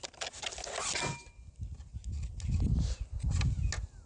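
Rustling and small plastic clicks close to a clip-on microphone as a pair of sunglasses is unfolded and put on. The clicks fall mostly in the first second or so, and low rumbling handling noise follows in the second half.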